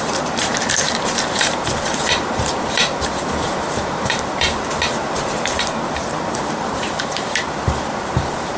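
Silicone spatula stirring melting dark chocolate in a glass bowl: irregular light clicks and taps of the spatula and chocolate pieces against the glass.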